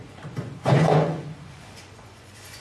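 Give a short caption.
Irregular clicks, clunks and rattles of the cut wiring loom and its clips being pulled off the underside of a MINI R53 hood with pliers.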